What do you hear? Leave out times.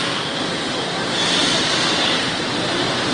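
Machinery of a poultry processing line and its overhead shackle conveyor running, a steady loud din, with indistinct voices under it.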